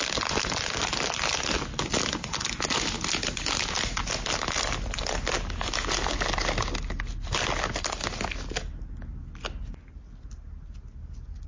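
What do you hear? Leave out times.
Plastic bag of sour gummy bears crinkling as it is handled and torn open.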